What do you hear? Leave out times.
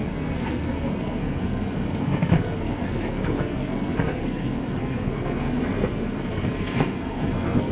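Steady rumble inside the carriage of a moving Virgin Voyager diesel train, with irregular clacks as the wheels cross rail joints.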